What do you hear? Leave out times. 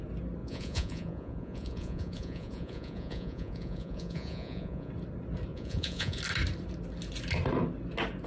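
Snow crab shells being cracked and picked apart by hand over a plastic food container: scattered small clicks.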